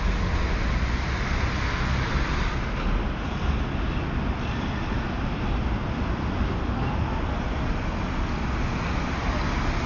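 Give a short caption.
Wind buffeting the microphone in a low, uneven rumble over a steady rush of road traffic on a wet road.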